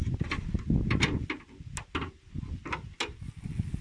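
A Lada Vesta's hood being opened by hand: a string of sharp clicks and knocks from the latch, safety catch, hood panel and prop rod, over a low rumble.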